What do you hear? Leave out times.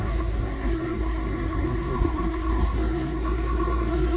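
Water tanker truck running its engine and water pump while the rear spray nozzle sprays water onto a dirt yard for dust control. A steady whine over a low rumble and the hiss of the spray.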